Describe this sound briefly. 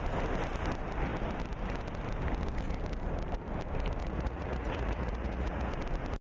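Steady roar of Niagara Falls' rushing water mixed with wind buffeting the microphone, heavy in the low end.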